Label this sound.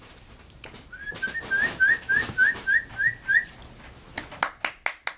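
whistling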